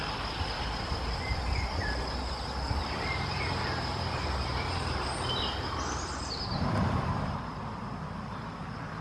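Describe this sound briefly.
Outdoor woodland ambience: a low steady rumble with a constant thin high tone over it, and scattered short chirps from small birds calling around the tree.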